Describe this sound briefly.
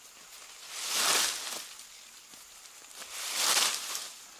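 Green corn plants rustling in two loud swishes as stalks are cut.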